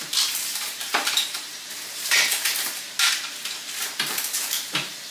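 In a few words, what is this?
clattering objects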